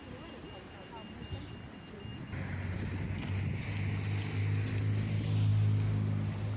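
A motor vehicle driving past on the street: its engine hum comes in about two and a half seconds in, grows loudest a couple of seconds later, then fades away.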